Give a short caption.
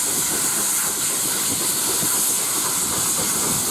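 Steam-hauled train heard from an open carriage window at speed: a steady hissing rush of steam and passing air, with the running of the wheels on the rails beneath.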